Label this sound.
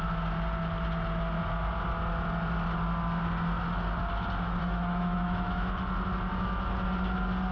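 car engine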